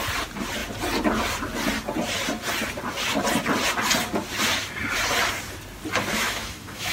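Soapy cloth rag rubbing and scrubbing over a stainless steel barbecue panel, a quick run of soft wiping strokes.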